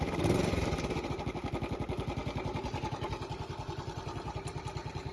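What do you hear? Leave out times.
A 1972 Honda CT70's small single-cylinder four-stroke engine idling with a steady, even beat.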